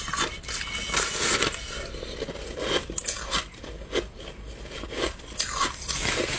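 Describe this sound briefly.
Ice crunching close to the microphone as it is bitten, chewed and broken apart: a rapid, irregular run of sharp crunches.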